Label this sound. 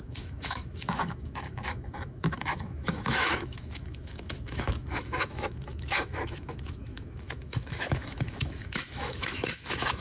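scissors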